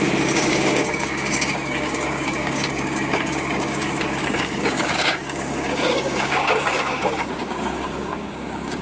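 Ajax Fiori self-loading concrete mixer's diesel engine running under load while its loader bucket scoops coarse broken stone and lifts it toward the drum, with stones clattering and rattling against the steel bucket. The engine's low hum drops away about seven seconds in.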